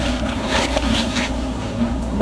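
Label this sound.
knock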